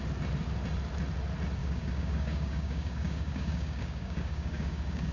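Covered hopper cars of a freight grain train rolling past: a steady, loud, low rumble of steel wheels on the rails.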